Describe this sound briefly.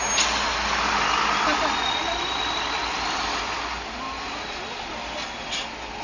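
Heavy vehicles in slow stop-and-go traffic heard from inside a following car: engines running low.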